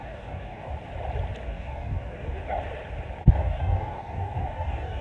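Small waves washing on a sandy shore, with wind rumbling on the microphone, and one sharp knock about three seconds in.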